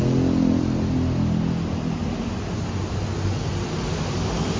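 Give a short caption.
Road traffic on a city street.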